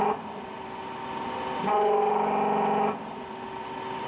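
Slant-bed CNC lathe machining a part in its chuck: a steady machine hum, with a pitched cutting tone that starts and stops sharply. The tone ends just after the start and comes back about two seconds in for just over a second, repeating with each pass of the tool.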